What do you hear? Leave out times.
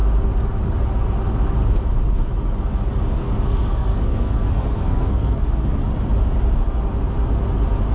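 Steady road and engine noise heard from inside a car cruising at highway speed: a dense, even low rumble from tyres and drivetrain.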